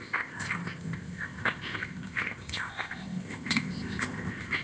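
A person chewing a mouthful of pempek telur, the soft fish-and-tapioca cake, with scattered small wet mouth clicks. A faint low hum comes twice, near the start and again after the middle.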